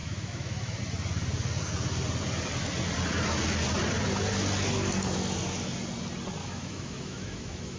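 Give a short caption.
Road traffic noise.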